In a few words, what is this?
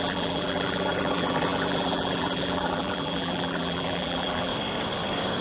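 engine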